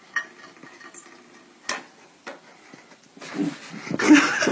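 A few light clicks and clinks of a plate on a table as a kitten paws at it. In the last two seconds, a louder stretch of rustling with two sharp knocks.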